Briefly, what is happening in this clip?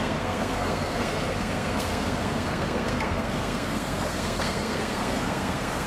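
Steady background din of a busy market hall: a constant low engine-like hum with indistinct voices, and no distinct knife strokes standing out.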